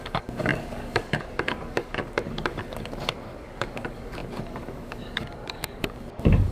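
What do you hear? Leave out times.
Hard plastic Littlest Pet Shop figurines hopped along a tabletop by hand, making a rapid, irregular run of light clicks and taps.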